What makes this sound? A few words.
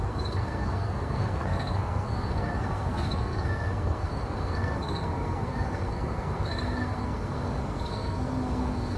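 chirping animal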